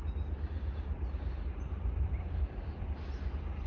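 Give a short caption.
Wind buffeting the microphone in a steady low rumble beside the railway line.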